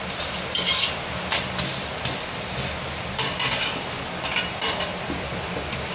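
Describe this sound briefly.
Metal utensils clinking and tapping against dishes and pans, in irregular clusters, over a steady low hum.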